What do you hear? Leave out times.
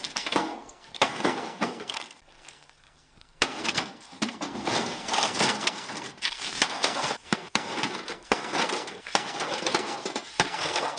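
Sledgehammer repeatedly smashing a scrap microwave oven: a long run of sheet-metal crashes and clanks with parts breaking and rattling.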